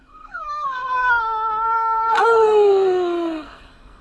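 A person's long, high-pitched wail, sliding down in pitch, with a crack in the voice about two and a half seconds in.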